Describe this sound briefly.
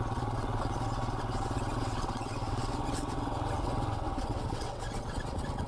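Royal Enfield Himalayan's single-cylinder engine running at low speed on a rough dirt track.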